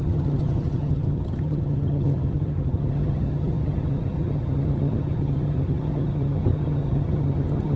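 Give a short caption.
Jet airliner cabin noise heard over the wing during takeoff.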